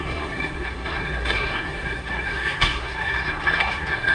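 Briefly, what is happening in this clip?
A few clinks of a metal slotted spoon against a steel pot as eggs are lowered into boiling water, over a steady hum and rushing noise with several held tones.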